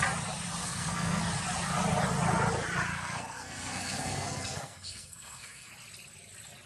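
A vehicle passing by, swelling to its loudest about two and a half seconds in and fading away about four and a half seconds in.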